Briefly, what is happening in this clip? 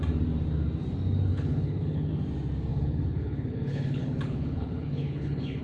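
A steady low hum like a running engine, with soft rustles and ticks as dry flattened rice (poha) is scooped by hand into a glass jar.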